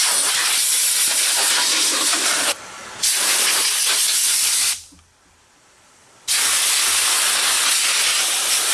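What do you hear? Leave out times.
Compressed-air blow gun hissing in several long blasts, with short pauses and one brief puff between them, blowing dust out of a ductless mini-split's mesh air filters.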